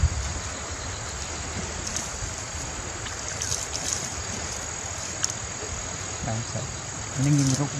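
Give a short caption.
Insects chirring steadily in one thin, high tone, over a low rumble.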